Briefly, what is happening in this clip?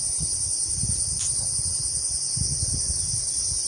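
Insect chorus shrilling steadily at a high pitch.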